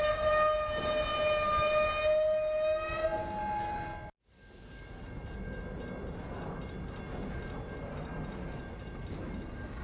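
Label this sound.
train horn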